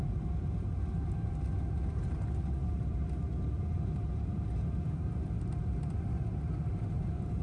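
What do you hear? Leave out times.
Steady jet engine and airflow noise heard inside the cabin of a Boeing 777-300ER with GE90 engines: a deep, even rumble with a few faint steady whining tones above it.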